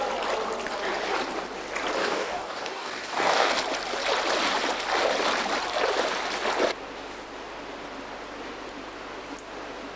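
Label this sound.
water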